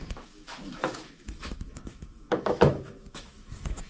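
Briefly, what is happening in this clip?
Handling noise: a scatter of knocks, taps and thunks as the camera is moved and set down on a wooden tabletop.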